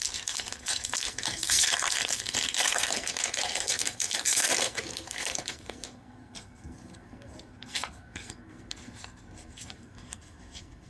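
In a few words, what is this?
foil wrapper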